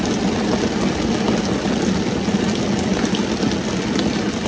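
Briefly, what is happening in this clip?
Steady rain falling on a car's windscreen and roof, heard from inside the cabin as a dense, even patter with faint scattered drop ticks.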